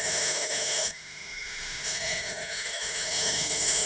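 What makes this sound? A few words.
rotary tool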